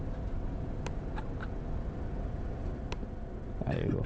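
Steady low room rumble with a few sharp laptop clicks about two seconds apart, and a louder thump at the very end.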